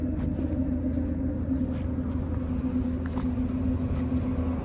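A steady low hum holding one pitch, with a deeper rumble beneath, and a few faint footsteps on frosty ground.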